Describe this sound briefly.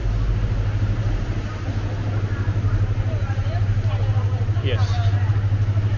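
Street traffic noise: a steady low hum of vehicles.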